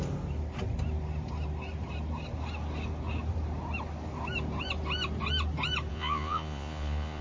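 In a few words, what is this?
boat engine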